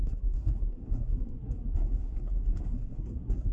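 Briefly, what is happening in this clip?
Car cabin noise while driving at speed: a steady low rumble of tyres and engine, with frequent small ticks and knocks throughout.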